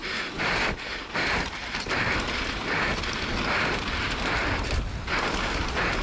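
A mountain-bike racer breathing rapidly and hard, about one breath every three-quarters of a second, over the steady low rumble of wind on the microphone and tyres rolling on a dirt trail.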